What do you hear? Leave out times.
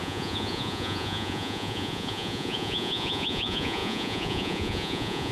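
Wild birds calling over steady low outdoor background noise: scattered short high chirps.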